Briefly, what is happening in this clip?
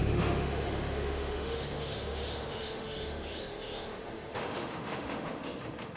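Small birds chirping in quick repeated short notes over a low motor-like rumble.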